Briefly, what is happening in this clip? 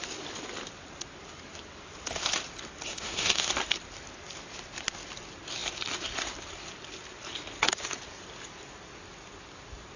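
Dry twigs, pine needles and leaf litter rustling and crackling in several short spells as a hand parts them to pick chanterelle mushrooms, with one sharper snap late on.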